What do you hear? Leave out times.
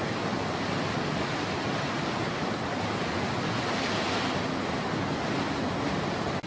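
Steady rush of white water from a rocky river cascade tumbling over boulders.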